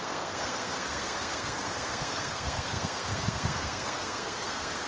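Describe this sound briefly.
Heavy rain pouring steadily, a dense even hiss.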